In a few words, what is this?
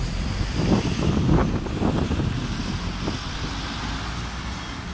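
elevator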